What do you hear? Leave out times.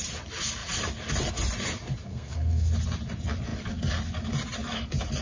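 White cloth wiped over the battery inside an opened 2012 MacBook Pro to clear off dust: faint, irregular rubbing and scuffing strokes.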